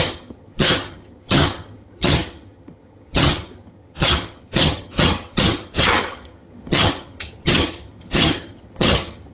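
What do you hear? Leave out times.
Sig Sauer 1911 Emperor Scorpion CO2 BB pistol with blowback firing about seventeen shots. Each is a sharp pop that dies away quickly.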